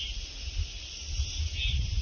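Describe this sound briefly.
A chorus of summer insects making a steady, shrill, high buzz that pulses unevenly, over a low fluctuating rumble.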